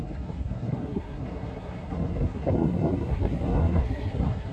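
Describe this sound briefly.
2009 Ford F-350 pickup driving by on gravel.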